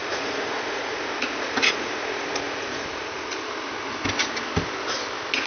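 Scattered light clicks and taps from handling a Vifa Oslo speaker's opened casing and a metal pry tool, with a sharp double click near the end.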